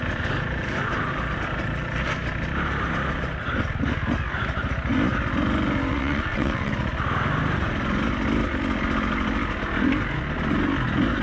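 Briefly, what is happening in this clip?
Beta 200RR two-stroke enduro motorcycle being ridden on a trail, its engine revving up and down again and again as the throttle is worked.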